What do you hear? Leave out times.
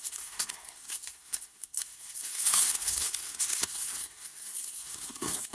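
Dry leaf litter and thin twigs rustling and crackling in irregular snaps as branches are pushed aside by hand.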